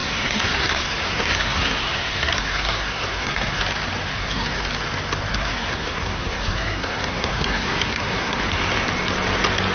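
HO scale model trains rolling along KATO Unitrack: the running rattle of small metal wheels on the rails, with a dense stream of sharp clicks from the wheels crossing rail joints and a low hum underneath. The clicking grows busier in the second half as the DD51-hauled Twilight Express coaches pass close by.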